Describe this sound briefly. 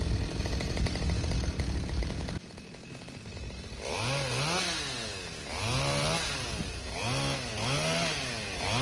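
Two-stroke chainsaw working up in a tree.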